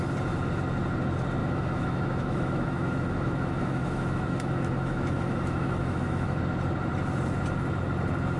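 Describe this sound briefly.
Series 85 diesel express railcar running at speed: its diesel engines make a steady low drone over wheel and rail noise.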